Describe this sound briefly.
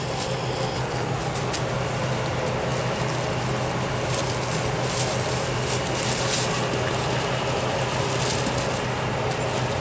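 Weimaraner puppies scampering through dry wood-chip mulch and leaves, a continual patter of small crackles and rustles from their paws, over a steady low hum.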